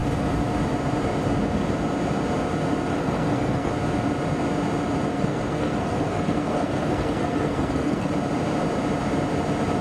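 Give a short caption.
Budd R32 subway train running slowly along a station platform, heard from the front window: a steady hum of motors and wheels on rail, with steady tones.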